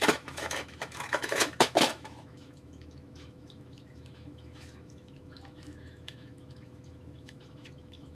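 Sharp clicks and taps of a craft pick tool working at paper glued onto chipboard, about six in the first two seconds, then faint small scratches and ticks.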